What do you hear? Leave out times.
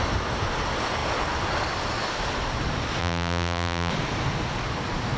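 Steady rush of rough surf breaking in an inlet, with gusty wind buffeting the microphone.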